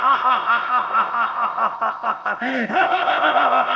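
A person laughing in a rapid, even run of "ha" syllables, about four or five a second, each rising and falling in pitch, with a short break about three seconds in.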